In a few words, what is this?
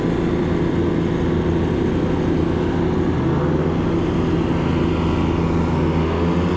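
scooter engine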